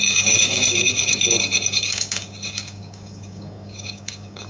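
Pumpkin seeds shaken out of a packet onto bread dough in a loaf tin: a dense rattle of seeds for about two seconds, then a few light ticks.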